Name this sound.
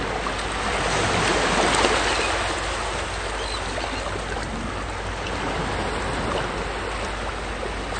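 ocean waves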